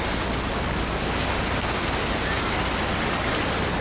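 Steady rush of ocean surf and wind along a rocky shoreline.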